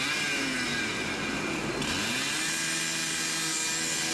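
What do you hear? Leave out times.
Gas-powered rotary saw cutting into the metal at the front of a burned-out truck.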